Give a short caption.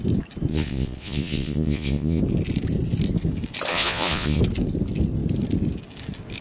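Water sloshing and splashing against the side of a kayak as a small striped bass is held at the surface and unhooked, with scattered clicks from handling the fish, lure and lip grippers. Under it runs a steady low rumble of wind on the microphone.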